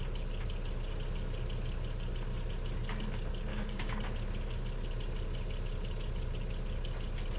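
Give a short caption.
Diesel engine of a tracked hydraulic excavator idling steadily, with a few short clunks.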